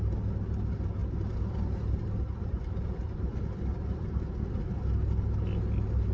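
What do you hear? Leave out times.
Steady low rumble of a car heard from inside the cabin: engine and road noise at an even level.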